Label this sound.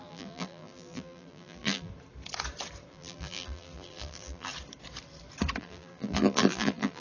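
slime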